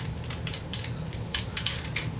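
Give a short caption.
Irregular small clicks and rattles of toys being handled and knocked about, over a steady low hum.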